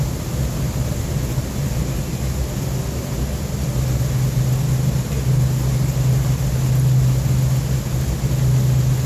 Soundscapes > Nature
Raining, sounds of overhead jet, thunder or wind noises.